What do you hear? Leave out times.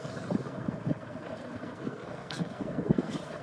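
Sea water lapping and splashing around swimmers in irregular small slaps, with wind buffeting the microphone.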